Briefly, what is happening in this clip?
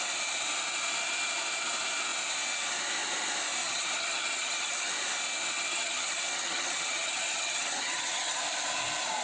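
Red handheld hair dryer blowing steadily.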